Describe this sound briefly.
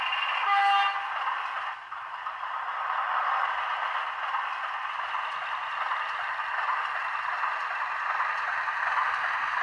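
Sound-fitted OO gauge class 03 diesel shunter model playing a diesel engine running sound through its onboard speaker from a DCC sound decoder.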